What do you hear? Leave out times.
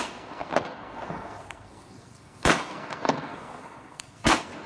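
A hanging string of red firecrackers going off.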